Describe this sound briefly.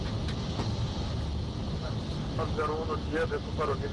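Steady, loud rumble of an Airbus airliner's flight deck in flight: airflow and engine noise.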